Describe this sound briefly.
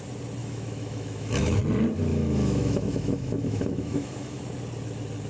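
2007 Chevrolet TrailBlazer SS's 6.0-litre LS2 V8 idling steadily through a Corsa Touring cat-back exhaust.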